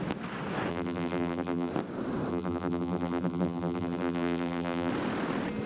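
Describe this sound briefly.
MD 530F Cayuse Warrior light attack helicopter in flight firing its weapons.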